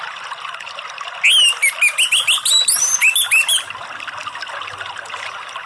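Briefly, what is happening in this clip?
Orange-headed thrush singing.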